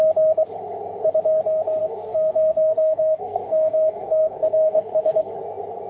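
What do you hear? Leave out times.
Morse code (CW) on the 28 MHz amateur band, heard from a Yaesu HF transceiver's speaker: a steady mid-pitched beep keyed on and off in dots and dashes over constant receiver hiss.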